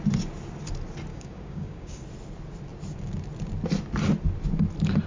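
Plastic model kit parts, bomb bay door pieces, being handled and pressed together by hand: soft scattered clicks and taps, coming more often near the end.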